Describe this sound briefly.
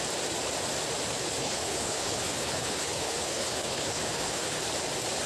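Steady rain falling, an even hiss with nothing else standing out.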